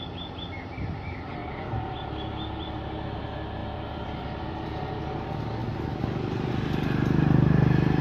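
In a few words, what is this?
excavator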